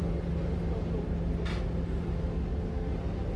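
Waterfront outdoor ambience: a steady low rumble with a continuous low hum, and a brief hiss a little past halfway.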